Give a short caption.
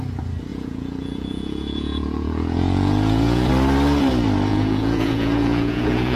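Jawa motorcycle's single-cylinder engine pulling through city traffic. Its pitch climbs and drops back several times as it accelerates and shifts.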